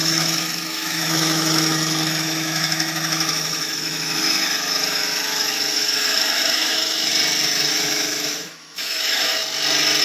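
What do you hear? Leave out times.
Turning tool cutting into a maple crotch blank spinning on a wood lathe: a continuous hiss and rasp of the cut.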